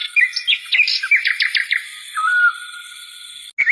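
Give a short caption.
Bird-like chirps and whistles over a steady high-pitched tone.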